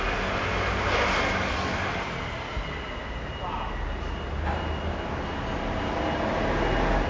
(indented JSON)
{
  "title": "Da'an District, Taipei - The entrance to the park",
  "date": "2012-02-06 11:30:00",
  "description": "Across the garage noise, traffic noise, Sony ECM-MS907, Sony Hi-MD MZ-RH1",
  "latitude": "25.02",
  "longitude": "121.55",
  "altitude": "24",
  "timezone": "Asia/Taipei"
}